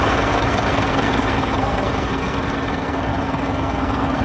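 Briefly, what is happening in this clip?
Diesel engine idling steadily with a constant hum.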